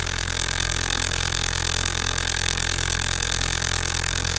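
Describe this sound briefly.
A loud, steady, unchanging hum made of many fixed tones, with no rhythm and no change in pitch or level.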